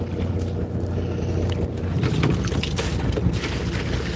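Fishing boat's engine running steadily, a low hum with a faint higher tone above it, with a few small knocks on deck partway through.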